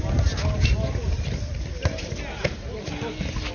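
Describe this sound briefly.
Players' voices on an outdoor handball court, with many short knocks and slaps of handballs being caught, thrown and bounced, and gusts of wind on the microphone.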